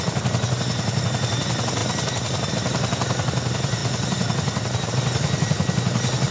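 RAF CH-47 Chinook's tandem rotors turning at speed on the ground, a fast, steady chop, with a steady high whine from its twin turboshaft engines.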